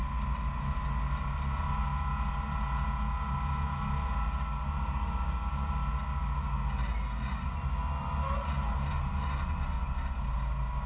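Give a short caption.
Koehring 440 dragline's engine and drum machinery running steadily under load while the bucket is dragged in and hoisted, a low engine note with a steady whine above it.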